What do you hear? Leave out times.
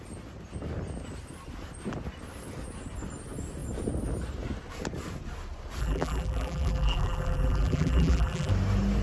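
Riding at the open window of a moving city bus: steady road and wind noise.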